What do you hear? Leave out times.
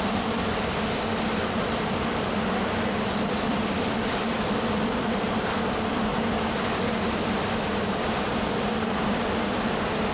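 Compressed-air paint spray gun hissing steadily as it sprays, over a steady low hum.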